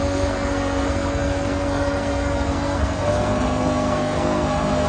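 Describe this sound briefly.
2000 Sea-Doo Speedster jet boat's engine running steadily under way.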